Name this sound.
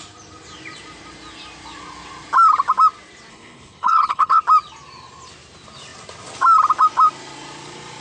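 zebra dove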